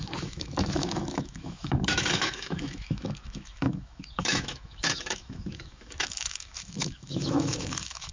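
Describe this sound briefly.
Plastic lollipop wrappers crinkling and tearing as hard-candy lollipops are unwrapped.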